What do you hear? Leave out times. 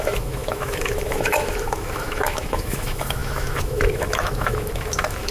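Wet squelching and small irregular clicks of a hand working inside a plucked chicken's body cavity, pulling out organs such as the heart and lungs during gutting.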